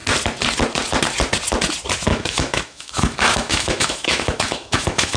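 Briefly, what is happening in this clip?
A deck of tarot cards being shuffled by hand: a quick, continuous run of card clicks and rustles.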